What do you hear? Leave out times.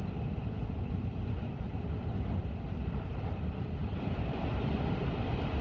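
Interior running noise of an N700-series Shinkansen at speed.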